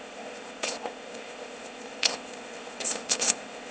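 Plastic spoon scraping and tapping in a stainless steel mess-tray compartment, scooping up soaked cereal mix: about six faint, short scrapes and clicks spread out over the moment.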